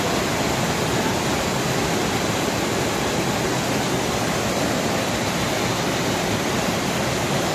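Dudh Dhara waterfall, a drop of about 10 m on the Narmada river, giving a steady, even rush of falling water.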